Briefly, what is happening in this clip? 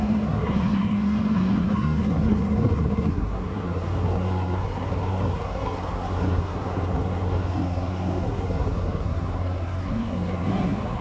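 Mud Buddy Mini 23 hp surface-drive mud motor running with the boat under way, its pitch rising and falling as the throttle changes.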